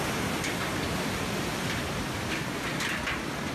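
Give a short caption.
A river in flood, its muddy water rushing steadily in a loud, even noise.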